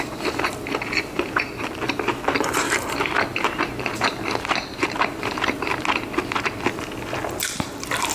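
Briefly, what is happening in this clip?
Close-miked eating: biting into and chewing sauced fried chicken wings, a dense run of short crunches and mouth clicks.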